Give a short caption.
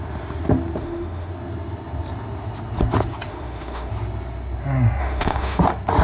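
Handling noise from hands gripping and moving the camera: irregular clicks, knocks and rubbing.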